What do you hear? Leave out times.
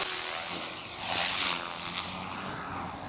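A 450-size radio-controlled helicopter hovering and flying low.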